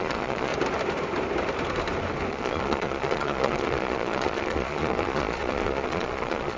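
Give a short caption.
Heavy storm rain falling as a steady rushing noise.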